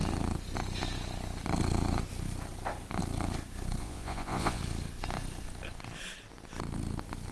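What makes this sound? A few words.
cat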